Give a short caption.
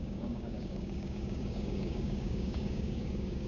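Toyota Wigo engine idling steadily and smoothly, its misfire cured now that the broken wire to cylinder 3's fuel injector has been replaced.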